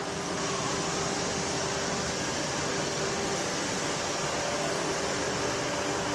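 Steady drone of machinery running on a kitchen-unit factory floor, an even whirring rush with a faint steady hum.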